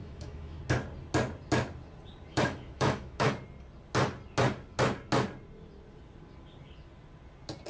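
Steel claw hammer driving a nail into a wooden block: ten sharp blows in three quick runs of three or four. Near the end come a few light metal clicks as the claw is set against the nail.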